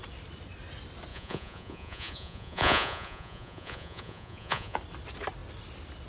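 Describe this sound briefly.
An axe splitting black locust firewood rounds on a chopping block.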